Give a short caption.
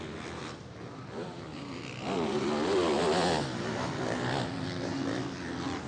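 Motocross bikes racing past, their engines revving up and down through acceleration and gear changes.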